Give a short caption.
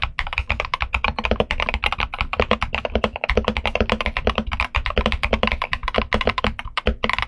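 Continuous fast typing on a modded RK61 60% mechanical keyboard fitted with WS Morandi linear switches and MT3-profile keycaps.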